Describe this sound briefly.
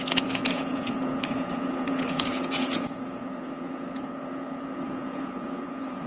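Small clicks, scrapes and plastic rustles of hands unscrewing an external tyre pressure monitoring sensor and swapping its coin-cell battery, over a steady hum.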